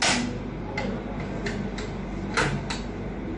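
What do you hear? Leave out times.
Sharp clicks and taps of a screwdriver and parts against a stripped-down laser printer's metal frame and plastic parts.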